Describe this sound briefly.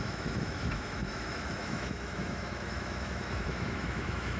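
Parasailing speedboat's engine running steadily while the boat is under way.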